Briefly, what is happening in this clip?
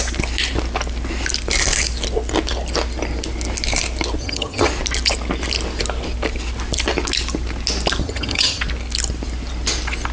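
Close-miked eating of peanut butter and jam chicken wings.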